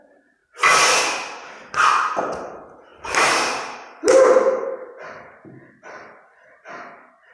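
A man's heavy, forceful breathing under exertion while lifting two 32 kg kettlebells in the long cycle. Four sharp exhalations and gasps come about a second apart, the fourth a voiced grunt about four seconds in, then quieter, shorter breaths.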